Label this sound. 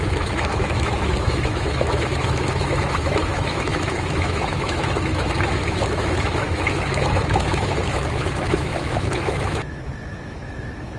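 stream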